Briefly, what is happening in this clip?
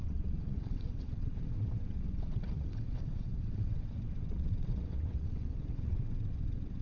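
A small open boat's engine running steadily under way, heard as a low rumble mixed with wind buffeting the microphone; a few sharp clicks stand out now and then.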